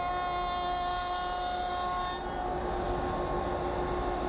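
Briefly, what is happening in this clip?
Router in a router table running at speed with a large raised-panel bit, taking a full-depth cut along the edge of an MDF panel: a loud steady whine with several tones.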